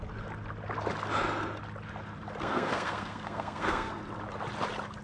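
Water sloshing as someone wades through shallow marsh water, a swishing splash about once a second, over a steady low hum.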